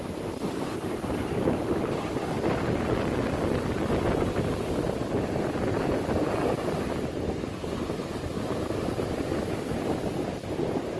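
Rough ocean surf breaking and washing up on a sandy beach, with wind buffeting the microphone in a steady rushing noise.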